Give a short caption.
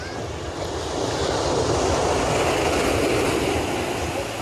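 Gentle surf washing onto a sandy shore.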